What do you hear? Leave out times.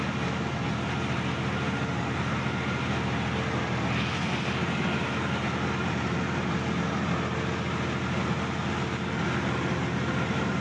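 Sonalika DI-50 RX tractor's diesel engine running steadily as the tractor drives across a field, heard close up from the driver's seat.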